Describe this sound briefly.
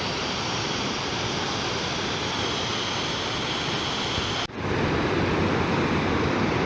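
Steady rush of a small waterfall pouring over rock ledges into a pool.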